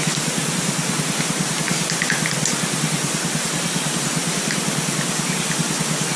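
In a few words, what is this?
paint cup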